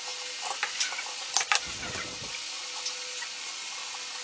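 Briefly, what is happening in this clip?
Sandpaper being handled and wrapped around a wooden sanding drum: scattered paper rustles and small clicks over a steady hiss.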